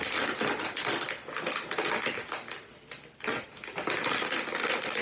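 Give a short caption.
Snack packaging crinkling and rustling: a wrapper or bag being handled in dense, irregular bursts, with two short lulls.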